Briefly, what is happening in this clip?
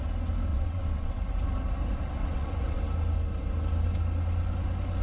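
Semi truck's diesel engine running at low speed, a steady deep rumble, while the rig is maneuvered back and forth into position.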